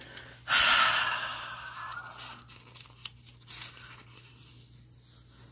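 A long, heavy sigh about a second in that tails off slowly: a frustrated exhale at a mistake.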